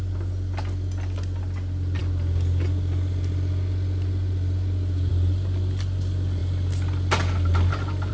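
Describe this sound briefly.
Kubota mini excavator's diesel engine idling steadily with a low hum.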